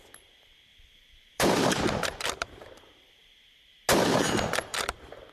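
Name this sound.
rifle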